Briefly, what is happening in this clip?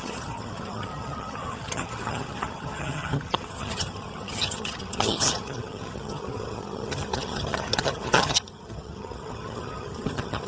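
Bees buzzing in a steady hum around a wild hive being robbed of honey, with occasional knocks from gear being handled.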